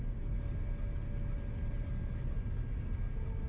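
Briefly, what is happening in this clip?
Claas Lexion 8800TT combine harvester running under load while cutting barley, heard from inside the cab as a loud, steady low rumble.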